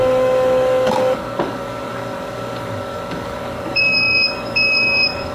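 A Melitta Cafina XT4 coffee machine's internals run with a steady hum during its brewer pre-rinse, which stops with a click about a second in. Near the end the machine gives three short high beeps, its prompt to insert the brewer cleaning tablet.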